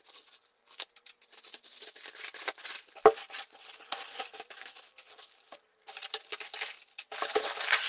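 Grey plastic mailer bag being torn open and crinkled by hand, in irregular rustling spurts that grow denser near the end. A sharp knock comes about three seconds in, and a smaller one near the end.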